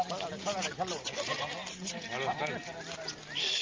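Goats (castrated male bakray) bleating faintly with wavering, quavering calls. A short burst of hiss near the end is the loudest sound.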